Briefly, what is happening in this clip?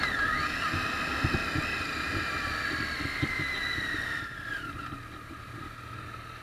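Triumph Street Triple's three-cylinder engine, heard from the bike.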